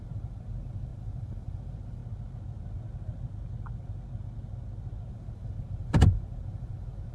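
Steady low engine hum and rumble heard from inside a car's cabin while it waits in traffic, with one sharp knock about five and a half seconds in.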